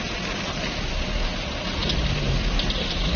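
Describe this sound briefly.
Diesel engine of a loaded Mitsubishi Fuso Fighter truck labouring as it crawls through deep mud, under a steady hiss.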